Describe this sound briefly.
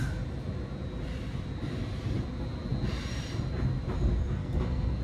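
Caltrain passenger train running on the rails, heard from inside the car: a steady low rumble with thin high wheel-squeal tones.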